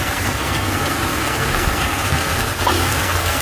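Starch-thickened crab and dashi sauce bubbling in a frying pan over high heat as the potato starch cooks through, with a single light tap about two and a half seconds in.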